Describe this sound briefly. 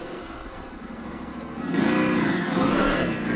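KTM 890 Adventure R Rally's parallel-twin engine on a rough downhill dirt trail.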